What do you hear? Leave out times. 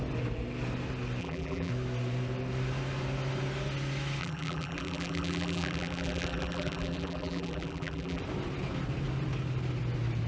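Engine of a USRA Tuners dirt-track race car at racing speed, heard from inside its cockpit, rising and falling in pitch as the driver gets on and off the throttle around the track.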